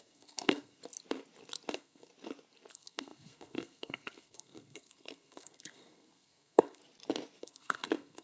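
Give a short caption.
Close-miked crunching and chewing of dry clay: sharp, irregular crunches as pieces are bitten off and ground between the teeth, with softer chewing between them.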